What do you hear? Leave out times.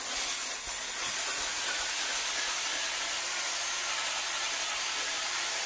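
Parkside PAAP 12 C3 polisher running at low speed, its foam pad spinning over wet faux leather with a steady, even hiss.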